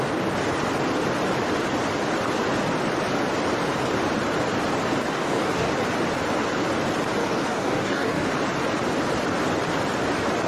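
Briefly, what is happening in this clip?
Shallow stream rushing and splashing over rocks close by, a steady, loud wash of water that does not change.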